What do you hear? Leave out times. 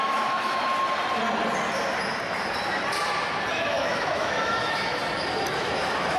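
Basketball game sound in a large, echoing gymnasium: a ball bouncing on the hardwood court amid steady crowd and player voices and shouts.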